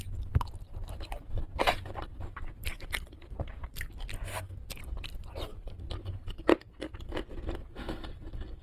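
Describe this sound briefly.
Close-miked chewing and biting of a mouthful of stir-fried seafood kwetiau (flat rice noodles), with irregular crunchy clicks throughout.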